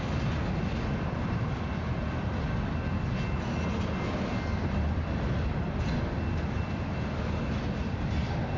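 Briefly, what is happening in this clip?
Double-stack intermodal container train rolling past: a steady loud rumble of steel wheels on rail, with scattered clicks and a few faint steady high-pitched ringing tones over it.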